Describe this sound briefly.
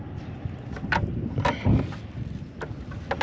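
Metal clicks and clacks of a motorcycle's four-piston Tokico brake caliper with new pads being worked by hand over the front brake disc.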